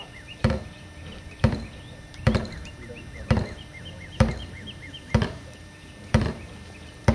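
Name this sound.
knocking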